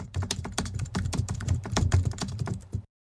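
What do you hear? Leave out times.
Fast typing on a computer keyboard.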